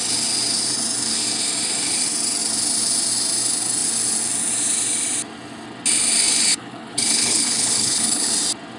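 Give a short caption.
Tiger eye cabochon on a dop stick being ground on a wet, solid 220-grit diamond wheel of a cabbing machine: a hissing grind that comes and goes several times as the stone is rocked against the wheel, over the steady hum of the machine's motor.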